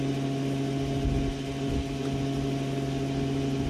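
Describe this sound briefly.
Steady machine hum at an unchanging pitch, running without a break.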